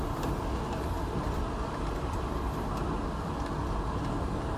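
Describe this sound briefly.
Steady low rumble of a car driving at road speed, heard from inside the cabin: engine and tyre-on-road noise.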